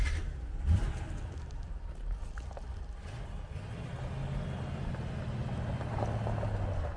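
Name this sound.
car engine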